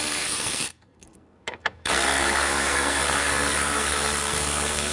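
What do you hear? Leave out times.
Cordless electric ratchet spinning out 10 mm bolts along the top of the truck's front end.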